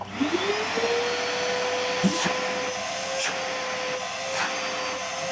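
A 2B 18-litre stainless-steel wet and dry vacuum cleaner switched on: its motor whine rises in pitch over about half a second, then it runs steadily with a strong rush of air and strong suction. A few light knocks come while it runs.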